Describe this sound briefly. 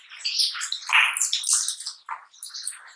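A silicone spatula mashes and stirs thick ube halaya paste with condensed milk in a glass bowl, making uneven bursts of wet, sticky scraping with short pauses between strokes.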